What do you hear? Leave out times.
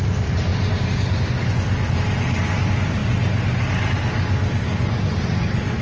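A freight train's covered hopper cars rolling past close by: a steady loud rumble of steel wheels on the rails.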